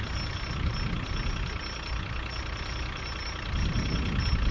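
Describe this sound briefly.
Heavy diesel engines of a John Deere 6215R tractor and a recovery truck running during a mud recovery.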